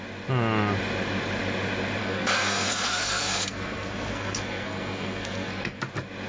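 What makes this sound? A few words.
motor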